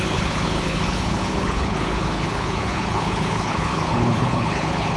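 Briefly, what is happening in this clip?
Steady city background noise: a constant low hum with distant road traffic, unchanging throughout.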